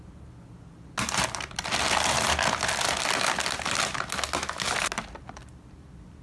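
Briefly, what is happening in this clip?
Plastic packaging pouch crinkling as it is handled, in two spells.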